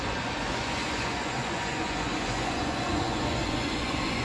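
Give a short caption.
ICE 4 high-speed electric train pulling away and accelerating.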